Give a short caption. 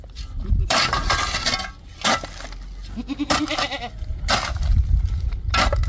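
Goats bleating a few short times, over an irregular run of sharp clicks and knocks.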